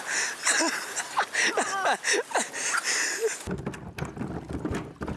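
Floodwater rushing across a road, with excited voices crying out in short, sliding shouts. It breaks off suddenly about two-thirds of the way through, giving way to a low rumble with scattered knocks.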